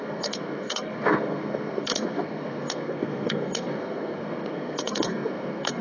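Irregular sharp computer clicks, a dozen or so, some single and some in quick runs of two to four, over a faint steady hiss.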